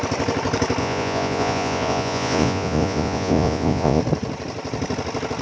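Small engine of the vehicle carrying the camera, running steadily at road speed with a rapid, even pulsing beat.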